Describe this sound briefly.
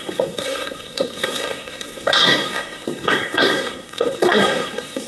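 Hands tossing and mixing raw chicken pieces with spices in an enamel bowl.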